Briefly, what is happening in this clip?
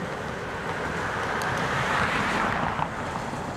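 CSX freight train's cars rolling past.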